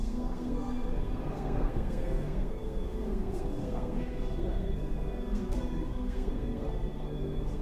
Brussels, Belgium - Singing trams at Lemonnier
The sound of trams at Lemonnier - the best tram station to listen to trams at that we have found in Brussels. There is a long tunnel and as the trams come into the station, the concrete walls amplify the amazing sound of the wheels screeching on the points. Recorded EDIROL R-09.